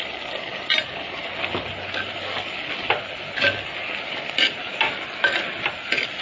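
A metal spoon stirs vegetables and ground coconut in a clay cooking pot, giving irregular short scrapes and knocks against the pot over a steady low hiss.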